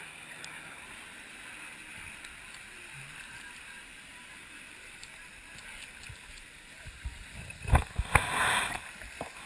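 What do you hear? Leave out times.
Muffled underwater hiss heard through an action camera's waterproof housing.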